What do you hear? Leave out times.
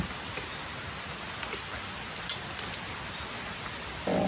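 Ultralight backpacking tent being pitched: a scatter of light clicks and snaps from the tent poles and their clips.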